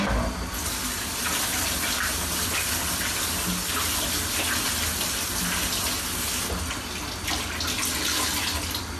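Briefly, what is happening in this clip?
Water running from a tap into a sink in three long spells.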